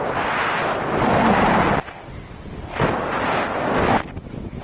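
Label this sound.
wind noise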